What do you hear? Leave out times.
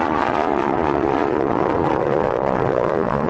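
Dassault Rafale fighter jet's twin turbofan engines roaring steadily as it flies past low.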